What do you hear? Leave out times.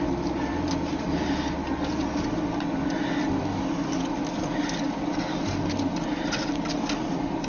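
Light, scattered metallic clicks and scrapes of a fork against a hinged wire grill basket as grilled chicken pieces are pried loose from the wires.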